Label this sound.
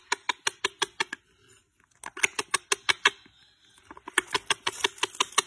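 parakeet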